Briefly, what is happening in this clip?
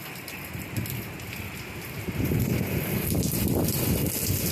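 Heavy nor'easter rain falling steadily, with a dense patter of drops ticking on nearby surfaces.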